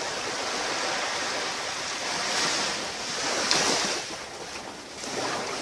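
Small sea waves washing onto the shore, swelling and easing in surges, loudest about three to four seconds in.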